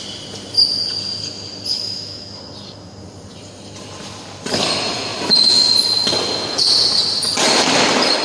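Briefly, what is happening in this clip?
Badminton rally.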